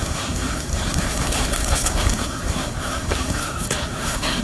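Cleaning rod pushing a polish-coated bore mop back and forth inside an airgun barrel: faint, evenly repeated rubbing strokes, with one sharp click just before the four-second mark.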